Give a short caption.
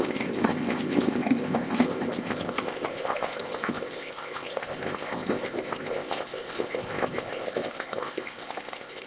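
Two dogs eating wet rice from a plastic basin: continuous wet lapping and chewing, made up of many small smacks and clicks.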